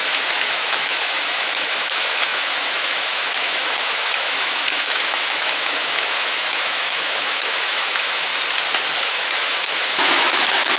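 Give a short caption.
Steady rain falling, with many sharp drop hits clicking through a high hiss.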